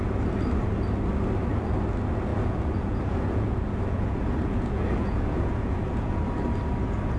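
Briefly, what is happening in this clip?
Electric train running at speed, heard from behind the driver's cab: a steady low rumble of wheels on rail and running gear.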